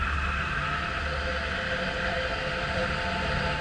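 Wind buffeting an action camera on a crane-lifted steel beam: a steady low rumble with hiss above it and a faint steady whine of several held tones.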